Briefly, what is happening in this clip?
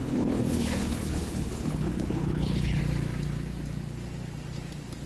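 Small engine running with a low, pulsing drone.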